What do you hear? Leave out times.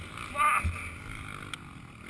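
Motocross bike engine running at low revs.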